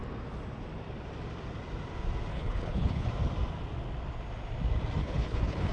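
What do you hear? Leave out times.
Heavy tri-drive Kenworth T880 slinger truck's diesel engine pulling out onto the road and driving past.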